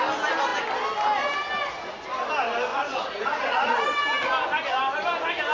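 Several voices talking and calling out at once, overlapping chatter with no single clear speaker.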